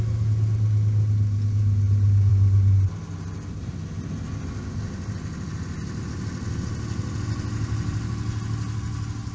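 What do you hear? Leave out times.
Heavy tow vehicle's engine running with a steady low drone.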